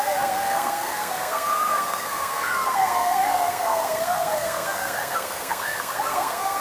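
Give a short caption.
Coyotes howling and yipping in chorus, several voices overlapping in rising and falling howls with quick yips between them.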